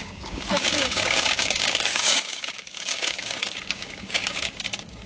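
Close crinkling and crunching noises with many small clicks, loudest in the first half, over a faint steady low hum.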